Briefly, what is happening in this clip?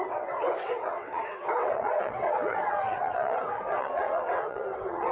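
Many shelter dogs barking and yipping at once in a dense, unbroken chorus, with drawn-out howls sliding in pitch mixed in.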